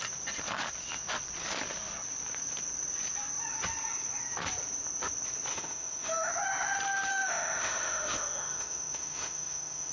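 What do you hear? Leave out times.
Roosters crowing, three crows spread out.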